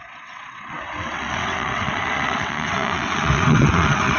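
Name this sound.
tractor engine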